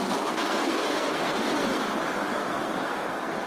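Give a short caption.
Sea waves washing onto the beach.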